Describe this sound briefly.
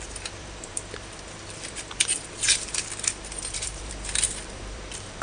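Dry brown onion skin crackling and rustling as it is peeled off with a small knife, in a few short, scattered bursts over a faint low hum.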